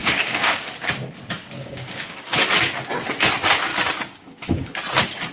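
Paper advertising flyers crinkling and ripping as a Boston terrier tears them apart with its teeth, in irregular rips and rustles with a short lull about four seconds in.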